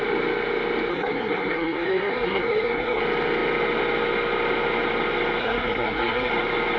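Electric motor running steadily with an even hum made of several constant tones, with a faint click about half a second in.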